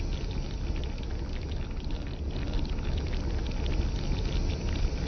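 Pork menudo stew simmering in the pot: a steady, dense bubbling of many small popping bubbles.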